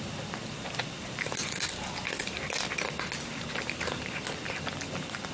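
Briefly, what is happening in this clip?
Cat crunching dry pillow-shaped treats.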